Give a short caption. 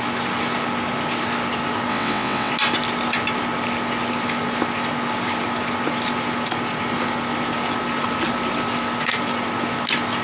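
Close eating sounds: instant noodles and raw papaya leaves being chewed, with scattered sharp clicks of a fork against a metal tray, over a steady background hum.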